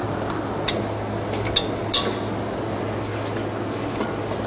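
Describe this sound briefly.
Small metal tool clicks and clinks, irregular and scattered, as the nuts and bolts of an intake manifold are run down by hand.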